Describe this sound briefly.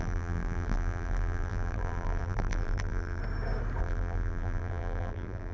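Fire engine's diesel engine idling with a steady low hum under a dense wash of noise.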